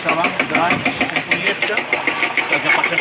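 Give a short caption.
Several people talking over a diesel engine running with a rapid, even knocking, from construction machinery at the works.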